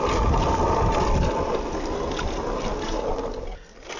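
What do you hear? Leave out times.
Bafang BBSHD mid-drive e-bike motor whining under power, its pitch shifting as it pulls, over knocks and rattles of the bike on rough trail.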